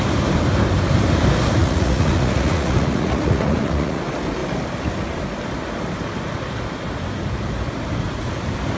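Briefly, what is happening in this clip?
Rough sea surf breaking and washing over shoreline rocks in a continuous rush, swelling and easing as the waves come in.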